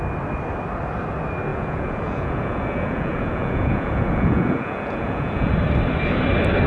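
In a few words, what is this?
jet airliner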